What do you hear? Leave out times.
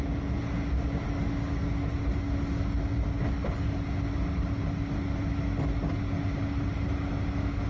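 Inside a Bombardier Flexity 2 tram running along the track: a steady low rumble with a constant hum from the running gear, and an occasional sharp knock from the wheels on the rails.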